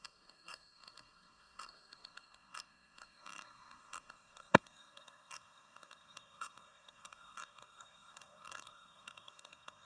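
Electrical hum and crackling static on an aircraft radio and intercom audio line, with a faint steady high whine and scattered clicks. One sharp click comes about four and a half seconds in.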